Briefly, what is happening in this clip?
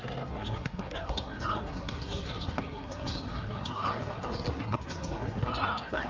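A basketball bouncing repeatedly on an outdoor hard court during live play, with people's voices calling out throughout.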